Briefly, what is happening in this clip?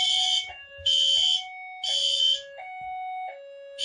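Two ceiling-mount fire alarm horn strobes, a System Sensor L-Series LED and a Spectra Alert Classic, sounding together on System Sensor sync in the code-3 temporal evacuation pattern.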